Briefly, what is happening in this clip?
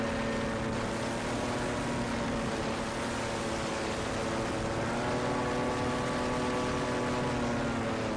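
Racing hovercraft engine running hard under a steady rush of noise. Its pitch holds high.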